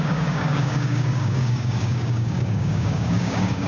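A pack of dirt modified race cars under full throttle just after the green flag, their V8 engines blending into a steady, loud drone.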